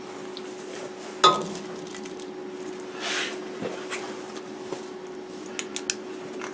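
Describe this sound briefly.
Metal clinks and knocks as a steel shaft is handled and worked into the cast-iron column of a Clausing surface grinder.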